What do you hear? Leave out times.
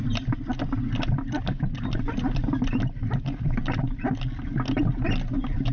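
Horse-drawn wagon rolling along a paved street: the wheels give a steady low rumble, with dense clattering and rattling of the wagon and the horse's hooves clopping on the asphalt.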